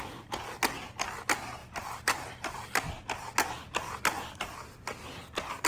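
ChomChom pet hair roller rolled back and forth over carpet, its roller mechanism clicking about three times a second as it collects hair.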